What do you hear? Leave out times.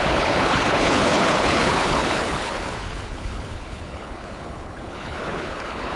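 Low surf breaking and washing up a sand beach, a hissing rush that swells and falls away in a slow rhythm.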